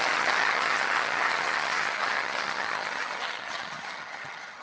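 Audience applause from a seated crowd, steady at first and then gradually fading away toward the end.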